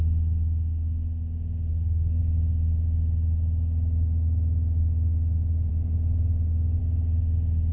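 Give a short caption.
Piper Archer's four-cylinder Lycoming O-360 engine and propeller at full takeoff power, heard inside the cabin as a steady, loud low drone through the takeoff roll and climb-out.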